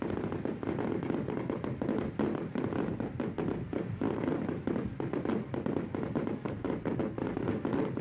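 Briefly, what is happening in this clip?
Fireworks display.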